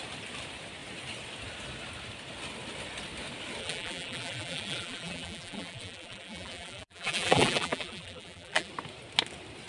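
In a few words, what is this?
rustling leaves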